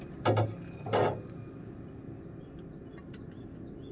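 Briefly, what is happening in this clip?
Road traffic going by.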